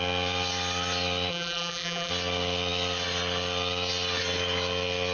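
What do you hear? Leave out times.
Backpack brush cutter engine running at a steady high speed while its cutting head mows through tall wet grass.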